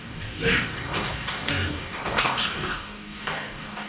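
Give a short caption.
Pigs grunting and shuffling in sawdust bedding, with irregular short hisses from a hand pump sprayer being used on the pens.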